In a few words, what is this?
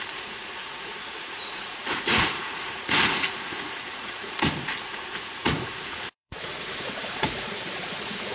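chopping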